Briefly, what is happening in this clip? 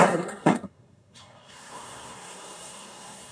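Malpua deep-frying in hot oil in an iron kadai.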